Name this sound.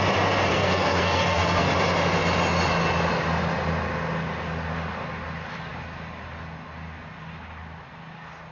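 train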